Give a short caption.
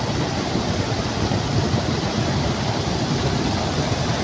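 Small waterfall: a thin curtain of water falling over a rock face and splashing into a pool, a steady rushing splash.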